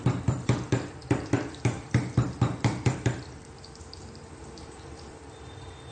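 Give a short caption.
A kitchen knife striking lemongrass stalks on a wooden cutting board.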